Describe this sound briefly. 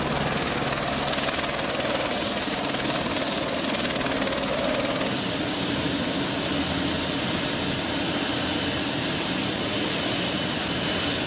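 Helicopter running on the ground with its rotors turning.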